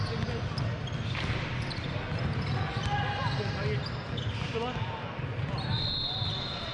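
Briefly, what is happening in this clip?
Basketball being dribbled on a hardwood court in a large echoing hall, with players' voices calling out and high squeaks from shoes on the floor.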